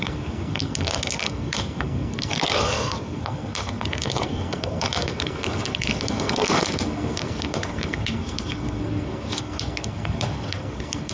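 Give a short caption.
Plastic snack wrapper crinkling and tearing as it is handled and opened by hand.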